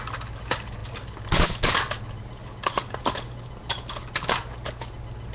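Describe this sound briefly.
Hard plastic parts of a Transformers Armada Optimus Prime toy being handled and transformed: clicking, snapping and clattering as pieces are split apart and folded into place.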